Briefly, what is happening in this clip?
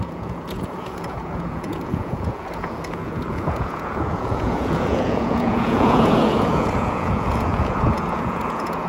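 Wind buffeting the microphone while riding an e-bike along a road.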